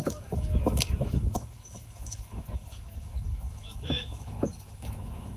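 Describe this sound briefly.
Indistinct distant voices over a steady low rumble.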